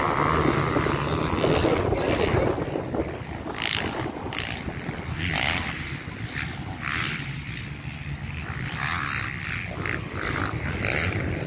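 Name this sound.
dirt bike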